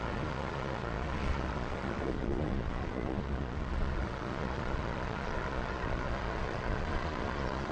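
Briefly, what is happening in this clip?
Offshore survey tug's engines running as it moves slowly past at close range: a steady low drone, mixed with wind noise on the microphone.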